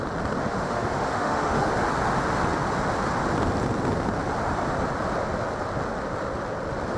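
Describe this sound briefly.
Air rushing over a small FPV model plane and its onboard camera microphone as it glides.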